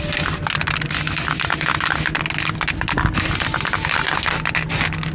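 Aerosol spray can spraying white paint onto a clear acrylic box: a hiss peppered with many rapid irregular clicks, starting about half a second in and stopping near the end.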